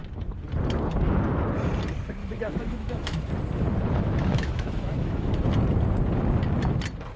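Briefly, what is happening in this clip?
Wind buffeting the microphone over water splashing at the boat's side as a gaffed yellowfin tuna thrashes alongside the hull.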